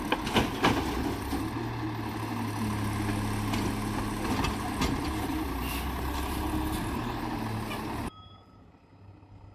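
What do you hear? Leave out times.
Automated side-loader garbage truck's engine running, revving up for two longer stretches while its hydraulic arm lifts and empties a recycling cart, with about five loud bangs as the cart is shaken and set down.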